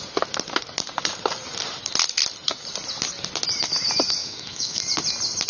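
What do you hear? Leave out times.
Wood fire of freshly split sticks and feather sticks crackling, with many sharp, irregular snaps and pops.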